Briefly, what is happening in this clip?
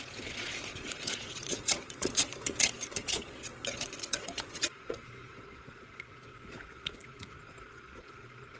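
Wire balloon whisk stirring chocolate chips into heavy cream in a glass bowl as they melt into ganache, its wires clicking and scraping against the glass.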